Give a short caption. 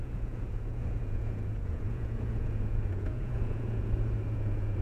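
Low wind rumble and a Honda CBR600's inline-four engine, heard from a camera inside the rider's helmet.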